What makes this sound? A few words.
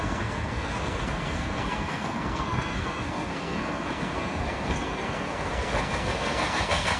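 freight train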